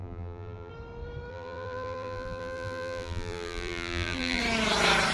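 Nitro engine of a 1:8 Kyosho Inferno GT on-road RC car running at high revs on a top-speed run: the pitch climbs steadily, then drops sharply as the car passes close by, loudest about five seconds in.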